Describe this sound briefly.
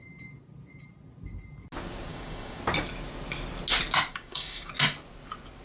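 Aluminium drink can opened by its pull tab.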